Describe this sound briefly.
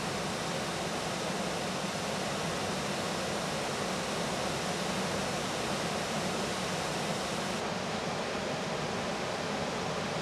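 Whitewater rapids rushing steadily over a rocky river ledge: a constant, even roar of water with no breaks.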